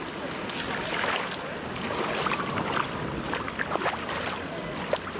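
Lagoon water lapping and splashing right at the microphone, a steady wash dotted with many small splashes, starting abruptly a moment in.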